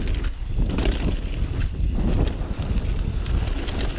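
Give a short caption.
Wind buffeting the microphone of a mountain-bike rider's camera on a fast descent, a steady low rumble, with many short rattles and knocks from the bike over the rough trail.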